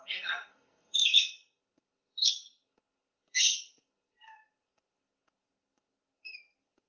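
African grey parrot vocalizing: a brief mumbled, speech-like utterance, then a string of short, high-pitched squawks and whistles about a second apart, the loudest about a second in, trailing off into a few faint chirps.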